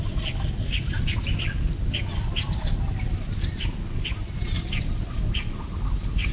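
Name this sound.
birds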